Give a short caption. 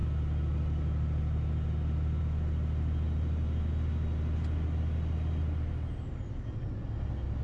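Semi truck's diesel engine running steadily under way.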